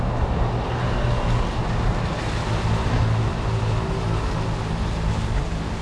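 Mountain bike rolling along a dirt trail: steady tyre noise with a low hum and occasional light rattles, mixed with wind buffeting the microphone.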